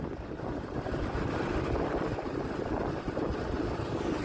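Steady rumble of a vehicle being ridden along a road, with no sudden events.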